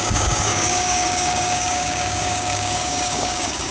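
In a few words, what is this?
telescope mount motor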